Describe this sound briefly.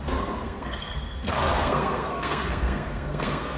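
Badminton rally.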